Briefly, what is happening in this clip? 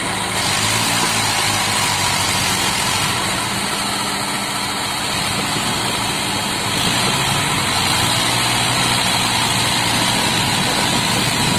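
Steady diesel engine noise from a Hitachi UH025 hydraulic excavator digging soil and loading it into a tractor's trailer, with the tractor's engine idling beside it.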